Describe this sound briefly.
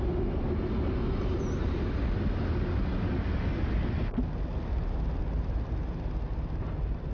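An ÖBB class 1080 rod-coupled electric locomotive running past.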